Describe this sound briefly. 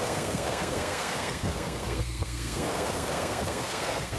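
Automated laser cutting machine cutting sheet steel.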